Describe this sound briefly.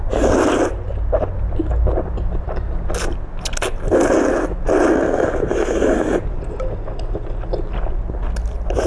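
Close-miked eating of a bowl of noodle soup.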